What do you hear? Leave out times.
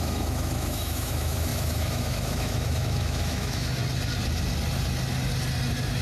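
CSX freight train passing close by: a diesel locomotive's engine running steadily under the rumble of freight cars rolling past.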